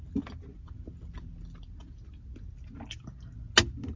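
A person chewing a mouthful of meatballs, with soft wet mouth clicks and one sharp click near the end.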